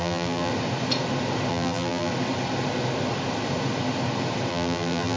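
Steady low mechanical hum with an even hiss, like a running kitchen fan or appliance, with a few faint light ticks about a half and one and a half seconds in and near the end.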